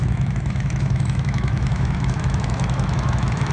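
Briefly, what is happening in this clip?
Cruiser motorcycle engines running and rumbling as the bikes ride past and through an intersection, with traffic noise behind them.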